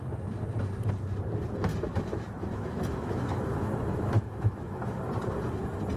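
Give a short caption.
Miniature steam train on 12¼-inch-gauge track heard from a carriage in motion: a steady rumble of running noise with the rattle and clicking of wheels over the track.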